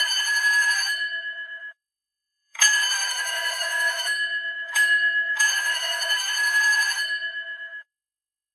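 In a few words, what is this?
bell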